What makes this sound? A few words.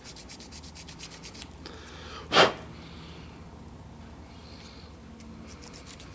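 nail file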